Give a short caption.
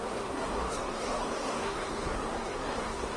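Honeybees buzzing steadily from a crowded open hive frame, an even hum.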